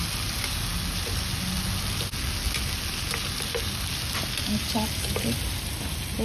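Pork belly and sausage sizzling steadily in a round grill pan, with a few light clicks of metal tongs against the pan.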